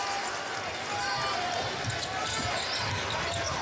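Basketball dribbled on a hardwood court, a run of low bounces from about two seconds in, over arena crowd noise.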